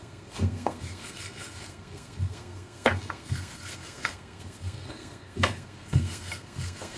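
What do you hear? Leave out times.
Wooden rolling pin rolling out a stuffed paratha on a stone rolling board: repeated rubbing strokes with irregular low knocks, a few of them sharp clicks.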